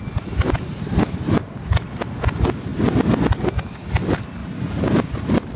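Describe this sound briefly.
Fireworks display played backwards: a dense barrage of aerial shell bursts and crackle heard in reverse over a low rumble. Whistling tones rise in pitch again and again through it.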